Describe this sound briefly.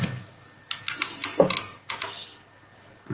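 A run of sharp clicks at a computer, like keys being pressed on a keyboard.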